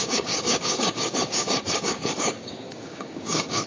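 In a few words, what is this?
hand saw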